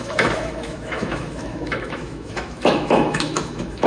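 Metal spatula stirring a thick masala paste in an aluminium kadai, scraping and tapping lightly, then clanking sharply against the pan a few times near the end.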